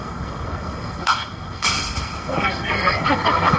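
A single sharp pop of a pitched baseball into the catcher's mitt, the loudest sound, a little under one and a half seconds in. Shouted voices follow.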